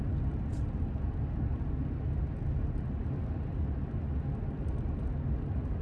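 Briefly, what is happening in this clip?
Steady, low road and engine noise inside a car cruising at highway speed.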